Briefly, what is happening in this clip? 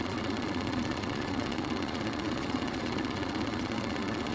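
Steady whirring of a film projector running, with a constant electrical hum beneath it, unchanging throughout.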